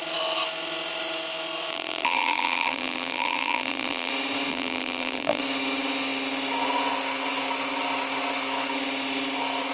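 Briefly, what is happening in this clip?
Belt grinder running with its abrasive belt grinding the steel of an old axe head.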